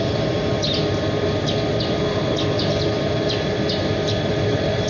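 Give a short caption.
Outdoor ambience: a steady low rumble of distant traffic.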